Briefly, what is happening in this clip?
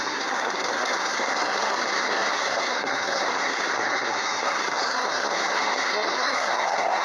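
Several quad bikes' small engines running in a line along a dirt track, a steady rattly engine noise that grows gradually louder.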